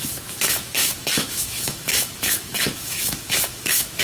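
A deck of oracle cards being hand-shuffled, with cards slapping against the deck in short, sharp strokes about three times a second from about half a second in.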